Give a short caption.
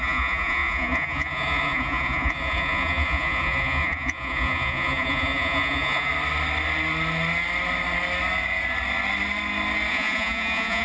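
Racing pickup truck's engine heard from inside the cab at race pace, loud and continuous, its pitch climbing and dropping again and again as the truck accelerates and slows for corners.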